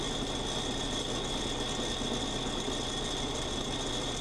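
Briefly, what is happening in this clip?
Lathe running steadily while a tap spinning in its chuck cuts serrations into a bolt pressed against it.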